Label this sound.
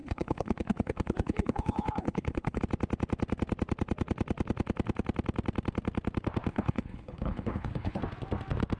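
paintball marker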